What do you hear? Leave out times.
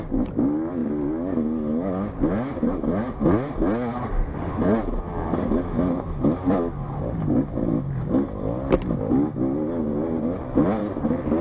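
Off-road dirt bike engine revving hard through a trail, its pitch climbing and dropping again and again as the throttle is worked.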